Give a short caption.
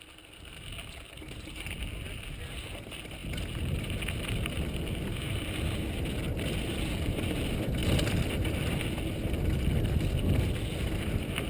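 Wind rumbling on a helmet-mounted GoPro HD camera, mixed with tyre and trail noise from a full-suspension mountain bike, a 2003 Intense Tracer, riding a dirt singletrack.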